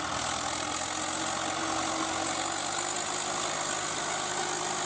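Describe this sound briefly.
Several diesel farm tractor engines running together under load as they haul a stuck tractor through deep mud, a steady hum whose pitch shifts slightly now and then.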